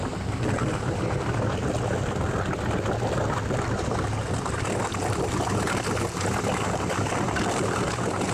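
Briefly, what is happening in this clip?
1974 Century Ski Fury's 454 cubic-inch V8 running at low speed.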